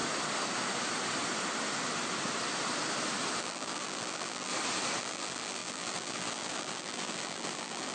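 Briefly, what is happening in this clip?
Ocean surf.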